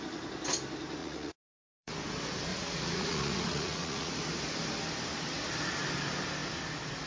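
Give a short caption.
Tyre-changer machine and tyre work.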